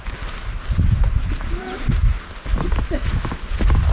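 Footsteps of a person walking over a forest dirt and leaf-litter path, with uneven low rumble from wind or handling on the microphone.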